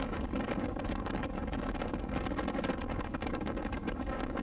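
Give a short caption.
Car engine heard from inside the cabin, its revs rising and falling over steady road and tyre noise.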